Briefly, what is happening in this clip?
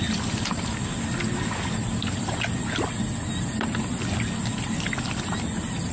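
Water sloshing and splashing now and then, with a few sharp knocks over a steady low background noise.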